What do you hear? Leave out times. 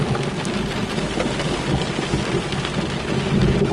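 Steady rain falling.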